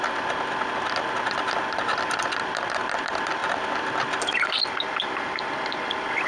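Budgerigar up close: a run of sharp clicks and taps in the first half, then short chirps from about four and a half seconds in and a quicker run of warbling chirps near the end.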